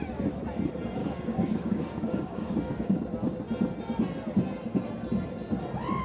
Oxford Circus Underground Station, Oxford St, Soho, London, UK - Extinction Rebellion: Distant band and general hubbub